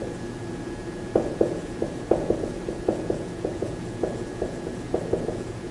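Dry-erase marker writing on a whiteboard: a run of short, irregular strokes and taps from about a second in, stopping a little before the end.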